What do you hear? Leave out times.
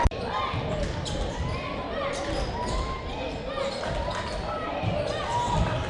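Basketball being dribbled on a hardwood gym floor amid unintelligible crowd chatter in a gymnasium.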